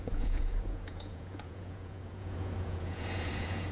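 A few faint computer mouse clicks, with a soft breath about two and a half seconds in, over a low steady hum.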